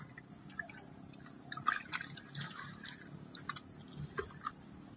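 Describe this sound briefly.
Steady, high-pitched chorus of insects such as crickets, with faint scattered scrapes and squelches of hands digging in wet mud.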